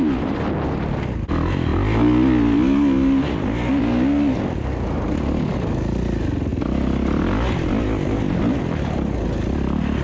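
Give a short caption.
Kawasaki dirt bike engine heard from on board, revving up and down repeatedly as the throttle is worked along a dirt trail.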